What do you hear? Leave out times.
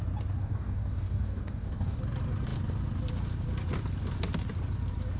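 ATV engine running with a steady low drone, under a rushing noise and scattered knocks.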